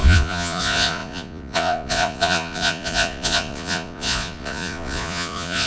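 Wire whisk stirring a flour-and-milk paste in an enamel saucepan, the metal tines scraping and clicking against the pan in quick, irregular strokes, to keep the paste from lumping as it thickens. A low thump comes just after the start.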